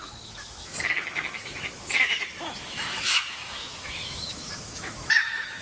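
Wild animals' alarm calls at a leopard: three short, sharp calls about a second apart, with birds chirping in the background and a brief whistle near the end.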